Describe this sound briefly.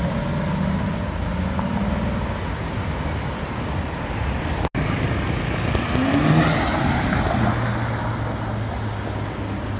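Ferrari California's V8 accelerating away, its pitch rising in two sweeps as it changes up a gear.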